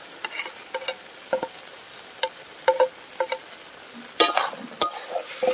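Raw crab pieces sizzling as they go into hot fried masala in a metal kadai, stirred and scraped with a wooden spatula. Irregular short knocks and scrapes over a steady sizzle, busiest in the second half.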